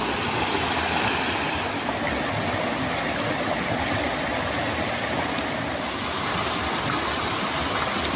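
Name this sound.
stream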